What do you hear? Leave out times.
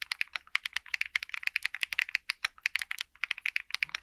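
Continuous touch-typing on an SPM AL66A full-aluminium 66-key mechanical keyboard with high-PBT Soulcat keycaps: a dense, steady stream of key clacks.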